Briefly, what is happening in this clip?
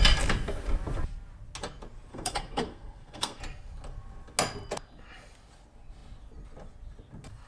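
Handling noise of metal tools on a steel pole: two Allen keys knocking and clicking against a locking bolt and the support brackets as the bolt is turned.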